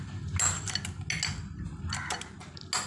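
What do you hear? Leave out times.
Cutlery clinking against dishes as fried banana pieces are transferred into a bowl of beaten egg.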